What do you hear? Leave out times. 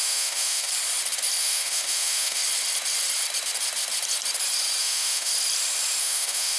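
Anycubic Kossel delta 3D printer printing on tennis-ball vibration-absorbing feet: a steady high-pitched hiss and whine from the stepper motors and moving effector, with a few faint clicks.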